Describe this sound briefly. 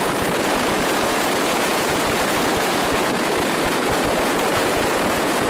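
Oryx helicopter in flight, heard from its open door: loud, steady noise of the turbine engines and rotor mixed with rushing air over the microphone.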